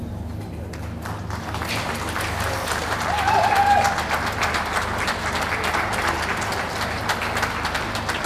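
Spectators' applause for a dog being gaited round the show ring. The clapping starts about one and a half seconds in, swells to its loudest near the middle, and carries on to the end. A short high call rises above it near the middle.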